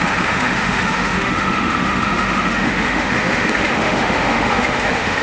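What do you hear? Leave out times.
Engine of a Ford E-350 bus running steadily with a moaning note, which the owner thinks may come from a front wheel sitting in a deep hole and loading the drivetrain.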